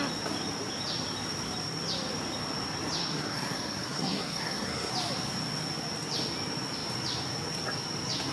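Insects calling in the forest: a steady high-pitched drone, with a falling chirp repeating about once a second.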